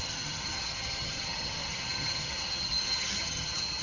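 Electric hair clippers running steadily during a haircut: an even whirring with a thin high whine.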